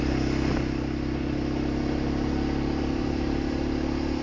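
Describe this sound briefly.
Quad bike (ATV) engine running steadily while riding, with small changes in engine speed now and then.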